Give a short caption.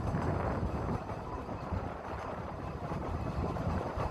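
Narrow-gauge steam train's carriage running along the rails, heard from inside the open carriage: a steady low rumble and rattle of wheels and bodywork.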